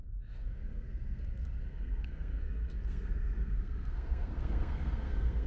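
Steady low rumble of a car on the move, engine and road noise, growing a little louder near the end.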